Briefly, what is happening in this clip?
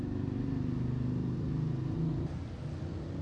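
Motorcycle engine running steadily.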